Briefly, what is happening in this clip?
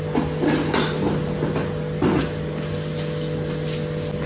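Hard kitchen items handled and set down on a countertop: about six light knocks, two of them with a short bright clink, over a steady low hum.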